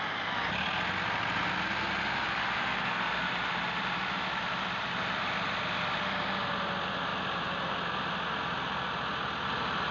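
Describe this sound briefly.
Ford tractors' three-cylinder diesel engines running under load as they pull a heavily loaded trolley through soft, muddy field soil.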